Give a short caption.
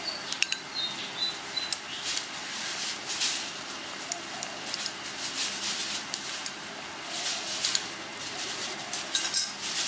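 Metal ladle and spoon clinking and scraping against a metal cooking pot as a curry is stirred, in irregular knocks over a steady background noise.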